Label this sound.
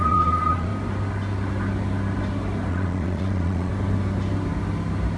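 backup alarm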